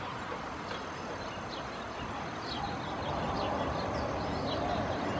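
Jet engines of a Boeing 737-800 running at idle as it taxis, a steady hum that grows slightly louder toward the end, with small birds chirping briefly over it.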